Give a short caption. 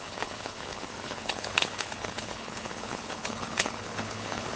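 Steady rain falling on a tent roof.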